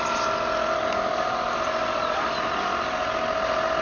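Small electric motor of a cheap toy radio-controlled boat running under way, a steady high-pitched whine.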